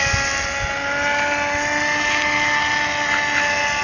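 Radio-controlled paramotor trike's motor and propeller making a faint, steady whine as the model flies a low pass.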